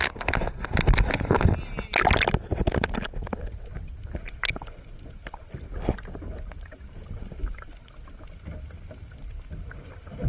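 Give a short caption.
GoPro camera in its waterproof housing dipped into the sea.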